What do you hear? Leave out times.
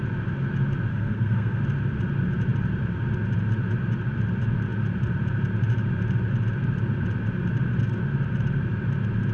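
Steady cockpit noise of a Learjet 35A on final approach: a low rumble of airflow with a constant high whine from its Garrett TFE731 turbofans.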